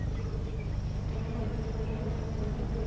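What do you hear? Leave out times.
Steady buzzing hum of a dense swarm of lake flies, with a higher, pulsing insect trill above it.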